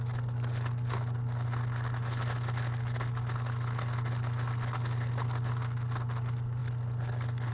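Thin clear plastic packaging crinkling and rustling as it is handled and pulled open around silicone resin molds, with many small crackles throughout. A steady low hum runs underneath.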